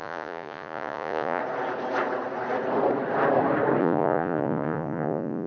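Jet noise from a Mitsubishi F-2 fighter's single F110 turbofan as it flies past. It swells to its loudest about three and a half seconds in, then fades as the jet moves away, the higher part of the sound dropping off.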